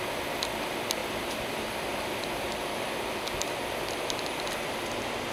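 Goodman central air-conditioning condenser unit running, with a Copeland scroll compressor and a three-blade condenser fan: a steady rush of air from the fan over a faint low hum.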